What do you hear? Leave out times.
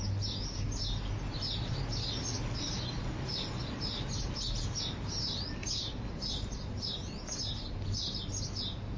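Small birds chirping continuously in a dense, rapid chatter, over a low steady rumble.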